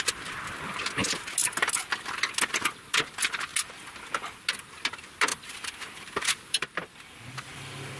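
Irregular sharp clicks and clacks with paper rustling: strong hard-drive magnets and a sprayed paper lettering stencil being pulled off a rusty steel panel.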